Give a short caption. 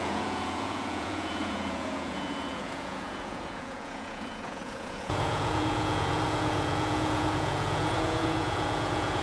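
A truck's reversing alarm beeps at a steady pace over running diesel engines.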